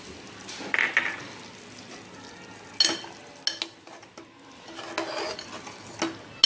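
A spoon stirring simmering curry in a metal cooking pot, knocking and scraping against the pot's side about half a dozen times, over a steady low bubbling hiss from the simmering gravy.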